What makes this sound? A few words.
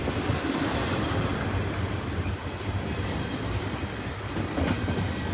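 freight train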